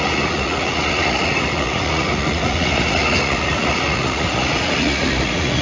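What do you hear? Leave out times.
Intermodal freight train of container flat wagons rolling past.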